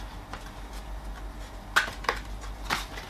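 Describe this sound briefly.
Clear plastic blister packaging for two RAM sticks handled and turned in the hands, giving four faint clicks and crackles over a steady low hum; the first click is the loudest.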